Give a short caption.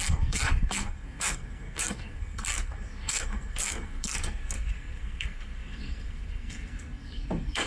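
A hand socket ratchet clicking in quick runs as it turns the nuts on a car's strut tower brace, with pauses between strokes.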